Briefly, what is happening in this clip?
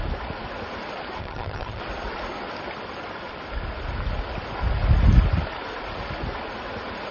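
A mountain waterfall running as a shallow cascade over rock slabs: a steady, even rush of water.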